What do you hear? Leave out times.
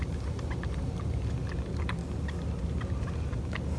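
Young kitten suckling from a nursing bottle: faint, irregular wet clicks and smacks from its mouth on the rubber nipple, over a steady low hum.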